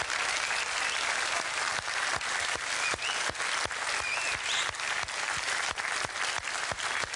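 Studio audience and dancers applauding: a dense patter of many hands clapping.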